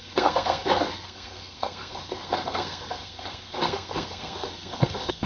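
Whiteboard eraser wiping across the board in a series of faint rubbing strokes, followed near the end by two sharp clicks.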